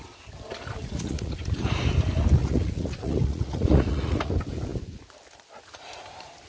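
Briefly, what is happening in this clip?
Two water buffalo hauling a wooden-wheeled cart through mud.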